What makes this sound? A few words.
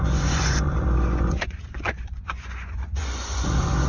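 airbrush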